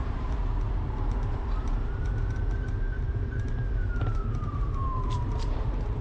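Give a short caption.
Emergency vehicle siren wailing, each cycle rising quickly, holding.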